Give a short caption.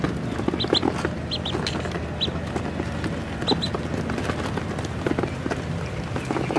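A flock of ducklings feeding: many small clicks and taps of bills pecking feed off a plate, with scattered short high peeps.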